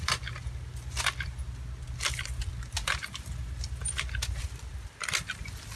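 Long-handled hedge shears snipping branches of a Kaizuka juniper: a sharp metallic snip of the closing blades roughly once a second, with a short pause about two-thirds of the way through.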